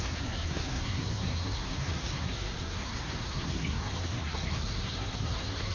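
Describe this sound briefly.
Steady trickle and splash of water running in a backyard koi pond's waterfall.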